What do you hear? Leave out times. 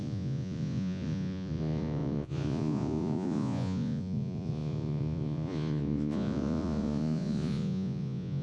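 Racing motorcycles accelerating hard past one after another, each engine climbing in pitch and dropping back at every upshift.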